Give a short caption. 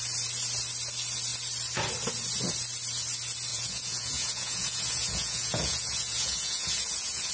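Chopped cauliflower frying in a hot nonstick pan: a steady sizzle, with a few sharp taps as a spatula stirs it against the pan.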